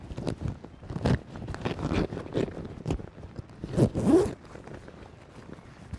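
A zipper being pulled in several quick strokes, the loudest and longest about four seconds in.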